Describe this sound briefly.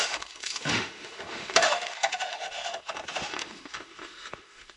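Metal shovel blade knocking and scraping in an ice-fishing hole, scooping out slush and broken ice that crunches and clinks; several sharp knocks over the scraping. The hole is narrowing as it freezes over in the severe cold.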